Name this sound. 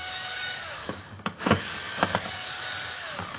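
cordless drill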